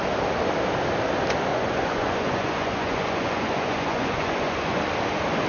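Steady rushing of a shallow mountain stream over rocks and small rapids, with a short sharp click right at the start and a fainter click about a second in.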